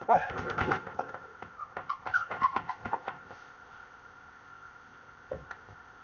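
Maltese puppy whimpering in a burst of short, high squeaks mixed with sharp clicks, over about the first three seconds.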